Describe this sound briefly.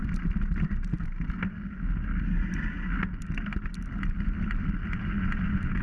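Mountain bike riding down a dirt forest singletrack: a steady loud rumble of tyres and air rushing past, with frequent small clicks and rattles from the rough trail.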